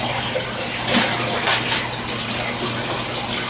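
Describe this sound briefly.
Aquarium filter outflow splashing and churning at the water surface, a steady running-water sound with a constant low hum beneath it. A few short sharp clicks come and go.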